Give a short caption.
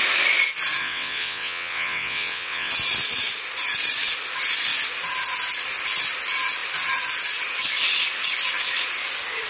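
Metalworking power tools running in long, loud, steady stretches.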